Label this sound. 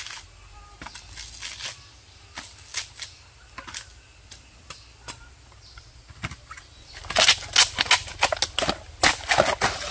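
plant material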